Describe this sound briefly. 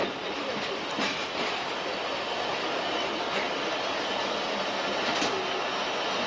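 Jaffar Express passenger train running along the track: a steady rumble and rattle, with a few sharp knocks from the wheels over rail joints.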